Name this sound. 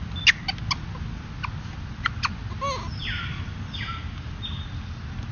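ambience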